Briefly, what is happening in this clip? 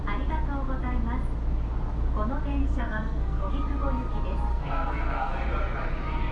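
A woman's voice speaking, with a hollow underground-station echo, over a steady low hum.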